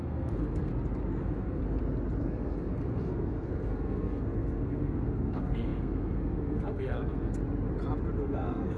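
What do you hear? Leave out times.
Airliner cabin noise.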